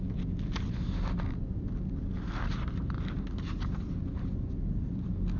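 Paperback book being opened and its pages turned by hand: several short paper rustles and rubs over a low steady hum.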